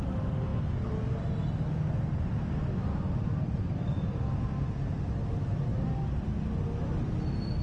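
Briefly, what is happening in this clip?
Street traffic dominated by motorcycle and motorcycle-tricycle engines: a steady low engine rumble.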